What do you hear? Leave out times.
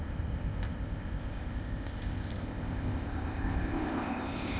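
Steady low rumble of vehicle engines and traffic heard from inside a car.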